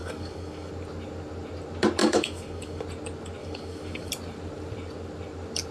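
Eating toast: a quick run of about four sharp crunchy clicks about two seconds in, then a few faint ticks, over a steady low hum.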